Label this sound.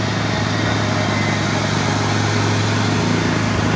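truck engine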